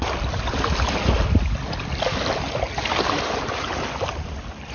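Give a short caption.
Small lake waves lapping and washing onto a sandy beach, with a light wash of wind.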